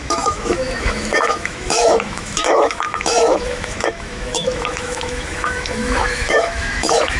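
Perforated metal skimmer scraping and clinking against a metal wok, stirring peanuts frying in hot oil, with the oil sizzling underneath. The scrapes and clinks come repeatedly and at uneven intervals.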